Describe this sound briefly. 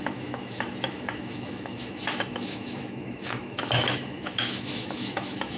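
Wooden rolling pin rolling out dough on a stone countertop, with light, fairly regular clicking as it rolls.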